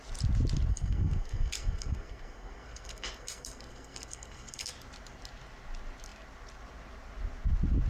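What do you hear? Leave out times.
Hard plastic and die-cast parts of a Voltes V combining robot toy clicking and knocking together as they are handled and fitted, with several dull thumps of handling in between.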